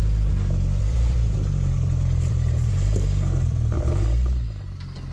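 Small lifted 4x4's engine revving up and down under load as it crawls up a steep granite rock slab, with a few short scraping knocks partway through. The engine note drops back about four and a half seconds in.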